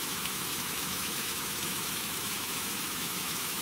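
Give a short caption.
Steady rain: a dense, even patter of drops at one unchanging level.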